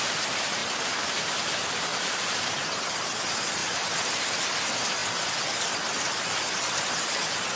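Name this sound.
rain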